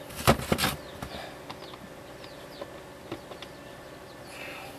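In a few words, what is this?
wire handling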